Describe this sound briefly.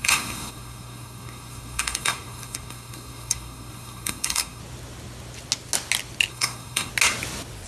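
Balisong (butterfly knife) being flipped by hand, its metal handles clicking and clacking against each other in a string of sharp clicks in uneven clusters.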